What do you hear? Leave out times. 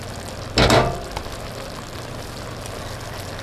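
A spatula scraping a block of cream cheese off its foil wrapper into a pot of spaghetti.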